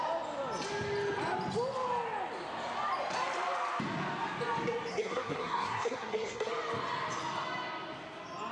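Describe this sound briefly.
Basketball game sound in a gym: the ball bouncing on the hardwood floor, sneakers squeaking in short chirps, and a crowd and players' voices throughout.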